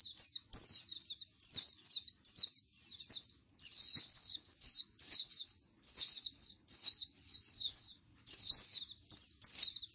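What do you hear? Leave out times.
A crowded flock of white-eyes (pleci) chorusing together in dense, high-pitched twittering.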